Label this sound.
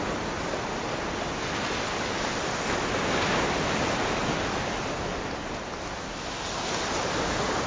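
ocean waves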